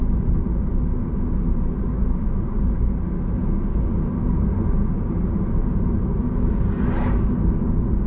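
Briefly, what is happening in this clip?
Steady low rumble of a car driving at road speed, heard from inside the cabin: tyre and engine noise.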